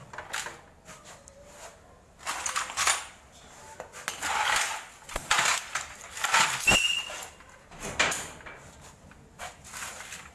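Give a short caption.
Rubbing and scrubbing inside a motorcycle wheel's drum-brake hub to clean out brake dust, which causes the squeal.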